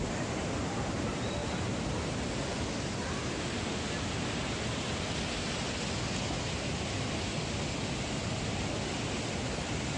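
Steady rush of a fast-flowing river running over rocks.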